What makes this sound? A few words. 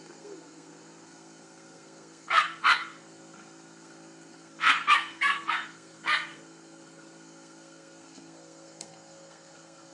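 dog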